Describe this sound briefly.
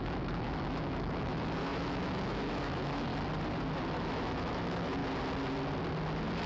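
Race car engines rising in pitch several times as cars accelerate past, under a loud constant rushing noise.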